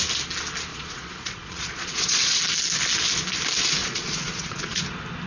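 Cardboard and plastic packaging rustling and crinkling as a large painting is handled and lifted out of its box, with a few sharp clicks, loudest in the middle.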